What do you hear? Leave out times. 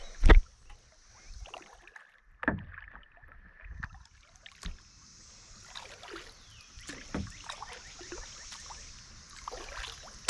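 Kayak on the water: irregular paddle splashes and knocks against the hull.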